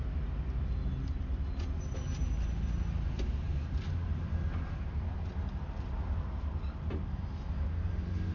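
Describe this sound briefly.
Steady rumble of passing road traffic and motorbikes, with scattered sharp knocks of a cleaver chopping roast pork belly on a wooden chopping block.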